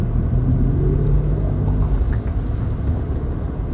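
Low, steady rumble of a car engine running, with a short thump near the end.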